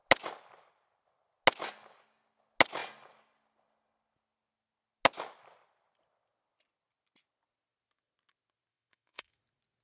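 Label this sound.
pistol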